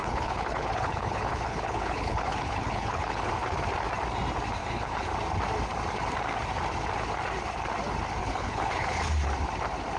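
Steady running noise of a car driving along a road, heard from inside the cabin: engine, tyres and wind, with one short low thump about nine seconds in.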